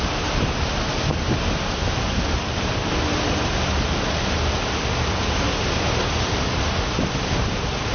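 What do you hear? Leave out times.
Steady rush of wind and splashing water aboard a moving boat, with wind buffeting the microphone and a low steady hum underneath.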